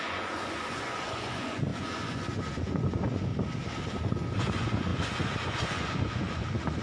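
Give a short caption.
Steady din of shipboard machinery with a constant high whine.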